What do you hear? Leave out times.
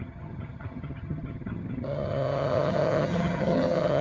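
Yamaha TT-R230 dirt bike's single-cylinder four-stroke engine running as the bike is ridden slowly.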